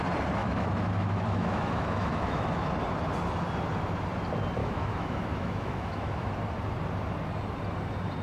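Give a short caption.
Embraer E175 regional jet's twin General Electric CF34 turbofans as the aircraft comes in to land.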